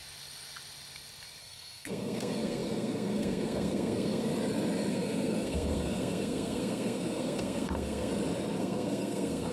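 Small gas canister camp stove: a faint hiss of gas, then a click about one and a half seconds in as it lights, and the burner settles into a steady roar.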